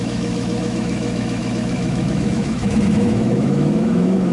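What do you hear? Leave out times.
Car engine, newly got running in a home build, idling steadily.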